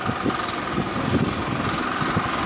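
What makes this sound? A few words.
boat engine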